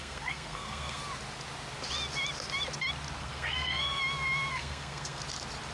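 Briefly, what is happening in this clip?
Stray cat meowing for food.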